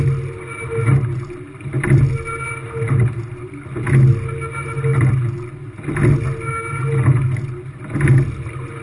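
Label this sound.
rowing boat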